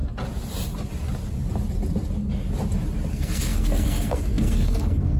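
Low, steady rumble of an elevator car travelling in its shaft, with a few faint clicks.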